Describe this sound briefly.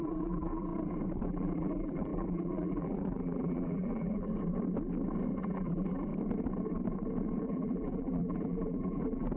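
Steady running hum and rush of a moving bicycle picked up by a camera mounted on the bike.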